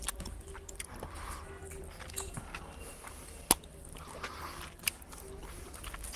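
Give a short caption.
Close-up eating sounds: a person chewing rice and curry eaten by hand, with wet finger squelches on the plate and scattered small clicks and crunches.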